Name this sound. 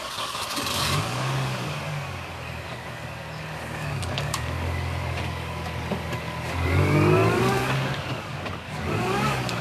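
car engine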